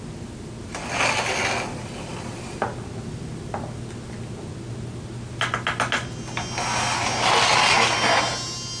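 Sounds from the soundtrack of a screened video artwork: two scraping noises, the second longer and near the end, with a few single clicks and a quick run of about six clicks between them, over a steady low hum.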